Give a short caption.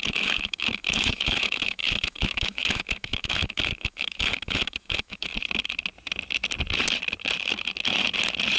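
A Rubik's cube being handled and turned by fingers right against the microphone of a camera mounted on it: a rapid, irregular clatter of plastic clicks, scrapes and rubbing, over a steady high-pitched hiss.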